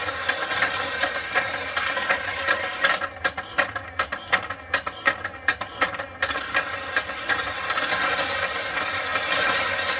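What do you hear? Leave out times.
Battery-powered puppy-race toy running: its small motor and moving plastic stairs make a rapid, continuous clicking and rattling as the plastic puppies climb.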